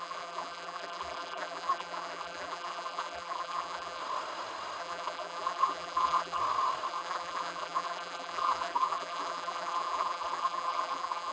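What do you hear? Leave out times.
Steady road and running noise of a car being driven, heard from inside through a windscreen-mounted camera, with light irregular rattling and a faint steady high whine.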